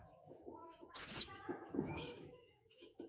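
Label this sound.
white-eye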